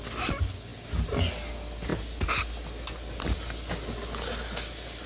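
Phone-handling and movement noise: a string of irregular knocks and clicks, the loudest about a second and a half and two seconds in, over a steady low hum.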